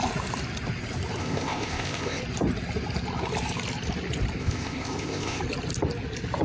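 Kayak paddling: double-bladed paddle strokes in the water making a steady low wash with light splashes, and a sharp knock about two and a half seconds in. A brief voice sounds near the end.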